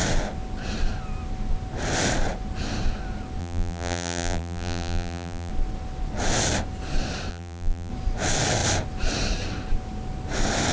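Siberian husky breathing loudly in its sleep: a rasping breath in, then a softer one out, repeating about every two seconds.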